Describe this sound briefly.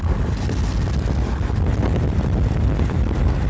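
A car driving, heard from inside the cabin: a steady low engine-and-road drone with tyre and wind noise.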